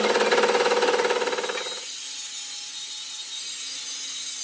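Lathe tool cutting the rough, weld-built-up surface of a steel excavator bucket pin, a dense rapid rattling. About one and a half seconds in it gives way to an angle grinder's steady hiss and whine as its disc cuts into the pin.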